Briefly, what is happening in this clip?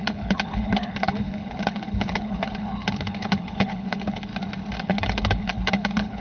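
Raindrops tapping close to the microphone in many irregular ticks, over gusts of wind rumble and a steady low hum.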